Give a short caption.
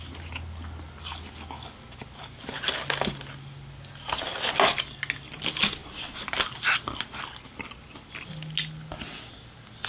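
Close-miked eating: sparse chewing, crunches and clicks as fries and spoonfuls of vanilla Frosty are eaten.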